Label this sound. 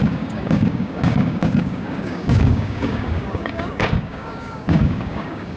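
fireworks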